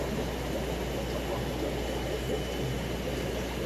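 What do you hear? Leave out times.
Steady bubbling and trickling of aquarium water from the tank's filtration and aeration, over a constant low electrical hum.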